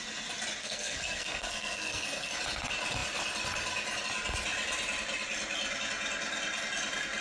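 Pages of a large glossy book being handled and turned by hand, with a quick cluster of sharp paper clicks about three seconds in, over a steady background noise.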